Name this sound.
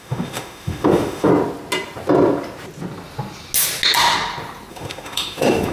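beer can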